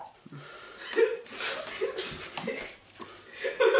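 Young people laughing and chuckling in several breathy bursts, the loudest near the end.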